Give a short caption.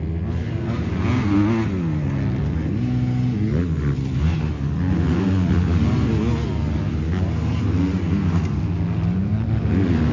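Motocross bike engines revving hard, the pitch climbing and dropping again and again with the throttle as the bikes race around the dirt track.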